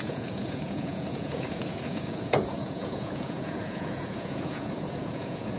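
Steak pieces sizzling steadily as they fry in oil in a skillet, with a single sharp clink about two and a half seconds in.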